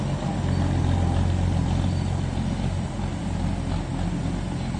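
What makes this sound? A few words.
road roller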